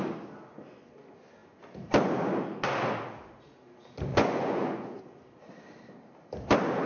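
BlackSwift Raven walking stick, a fiberglass shaft with a polycarbonate ball handle, striking a padded vinyl kick shield five times at uneven intervals. Each sharp smack trails off in room echo.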